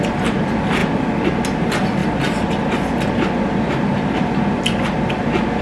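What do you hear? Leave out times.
A person chewing vegetables with the mouth closed, close to the microphone: soft, irregular crunching and smacking clicks. A steady low hum runs underneath.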